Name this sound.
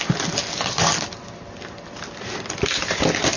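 plastic wrap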